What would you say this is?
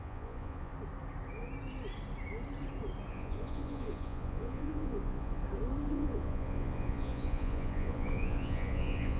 Soundscapes > Urban
Morning urban noise, birds, bells on a small city square
Recorded with Sony ICD-SX1000 at 5AM